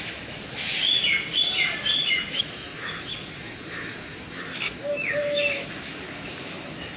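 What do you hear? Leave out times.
Birds chirping over a steady high-pitched insect drone.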